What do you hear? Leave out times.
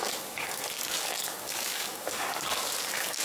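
Spatula stirring and folding shredded cabbage, carrot and chickpeas into a thick batter in a ceramic bowl. Faint, continuous wet mixing made of many small crackles and scrapes.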